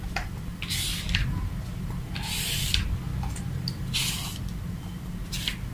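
Four short, faint rasping hisses, about a second and a half apart, from tape and plastic film being pulled and rubbed by hand on a screen-printing frame.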